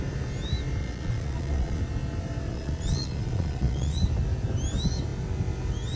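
A downy crested goshawk chick giving short, high, rising chirps, five of them at uneven intervals: begging calls at feeding time. A steady low rumble runs underneath.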